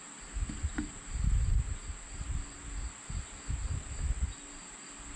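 Crickets trilling in a steady high tone, over low irregular rumbling and knocks from handling a plastic brake-fluid bottle while topping up an ATV's handlebar brake master cylinder reservoir.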